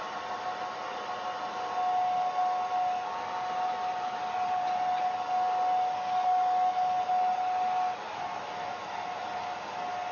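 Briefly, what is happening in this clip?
Hand-held hair dryer blowing steadily, a rushing hiss with a steady whine in it, drying wet watercolour paint.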